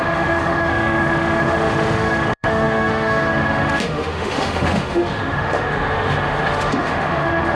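A steady mechanical hum with several fixed pitches, cut out for an instant about two and a half seconds in and giving way to rougher, irregular noise for a couple of seconds in the middle before returning.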